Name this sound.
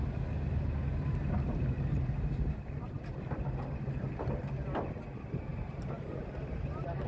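street crowd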